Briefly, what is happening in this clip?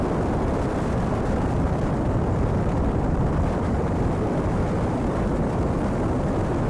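Honda VTR250 V-twin motorcycle running at a steady cruising speed, its engine mixed with heavy wind buffeting on a phone microphone mounted on the handlebar. The sound stays steady throughout, with no gear changes or revving standing out.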